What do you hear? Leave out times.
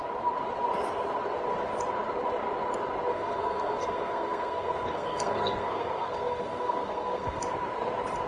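RadMini Step-Thru electric fat-tyre bike cruising at about 22 mph: steady rolling road and wind noise with a constant high whine.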